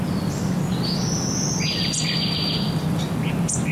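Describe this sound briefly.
Birds chirping in short, high notes.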